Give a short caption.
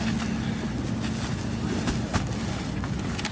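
A steady low engine hum runs throughout, with scattered sharp clicks and rustles from sandbags being handled.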